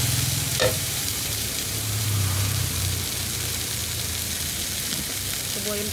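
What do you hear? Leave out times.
Yellow noodles and greens sizzling on a large flat metal pan while a metal spatula stirs and tosses them. The spatula scrapes and clacks against the pan irregularly over a steady frying hiss.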